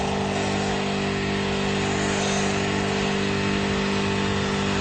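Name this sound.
pressure washer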